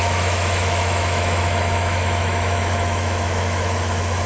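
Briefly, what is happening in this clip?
Diesel locomotive of a VIA Rail F40PH idling at a standstill.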